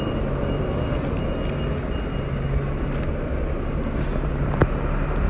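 Street noise with the steady drone of a nearby vehicle engine running, and one sharp click about four and a half seconds in.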